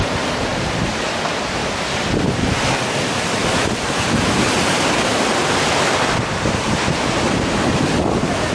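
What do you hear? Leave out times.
Wind buffeting the microphone over the rush of water.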